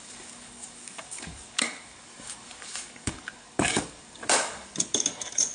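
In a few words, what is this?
food mixing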